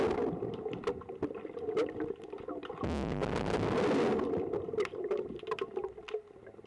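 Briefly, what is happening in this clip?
Underwater breathing of a diver.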